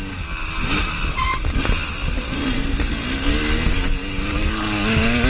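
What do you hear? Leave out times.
Off-road dirt bike engine, ridden hard along a tight trail, revving up and down in quick, repeated bursts of throttle, over a heavy low rumble. Scattered short knocks and rattles come from the bike over the rough ground.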